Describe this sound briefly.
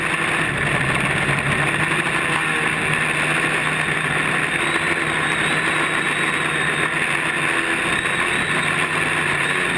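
Quadcopter's electric motors and propellers whining steadily, heard close up from the camera mounted on the craft. The pitch shifts slightly now and then as the craft manoeuvres.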